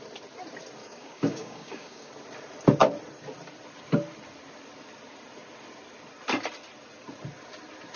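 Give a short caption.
Shower water running steadily, with about six sharp knocks and thumps scattered through it.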